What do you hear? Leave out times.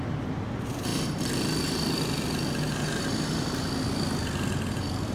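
Steady low rumble of street traffic and vehicle engines, loud enough to be called all that noise.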